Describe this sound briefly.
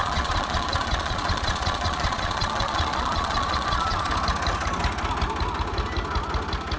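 Ursus tractor's diesel engine running steadily with an even chugging beat.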